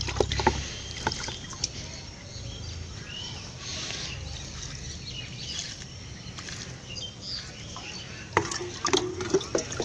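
Water trickling and splashing onto garden soil, with scattered sharp clicks and knocks and a few short bird chirps.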